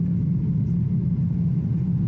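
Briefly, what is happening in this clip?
Airliner cabin noise in flight: a steady low drone of jet engines and rushing air, heard from inside the cabin at a window seat.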